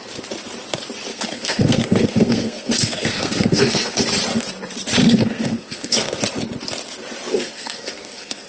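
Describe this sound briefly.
Soft, uneven rustling, crinkling and tapping of hands fitted with rolled-paper cone fingertips handling small plastic toys and a plush bag.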